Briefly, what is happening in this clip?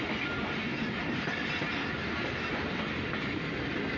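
Two passenger trains running side by side at speed, heard from the doorway of one of the moving coaches: a steady, loud rumble and clatter of wheels on rails.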